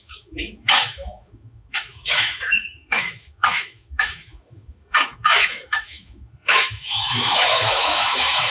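Steel trowel scraping and spreading wet cement mortar on concrete stair steps and on a plasterer's hawk, heard as a series of short separate strokes. A little past two-thirds of the way through, a steady hiss with a faint wavering whine takes over.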